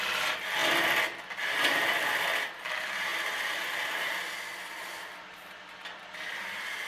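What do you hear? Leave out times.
Wood lathe running with a steady motor hum while a tool cuts the spinning wood.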